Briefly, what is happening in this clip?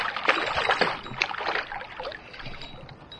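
Water splashing in several irregular spells as a hooked pike thrashes near the surface while it is played on the rod.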